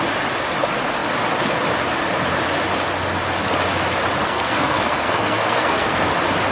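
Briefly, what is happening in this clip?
Shallow river rapid rushing and churning steadily.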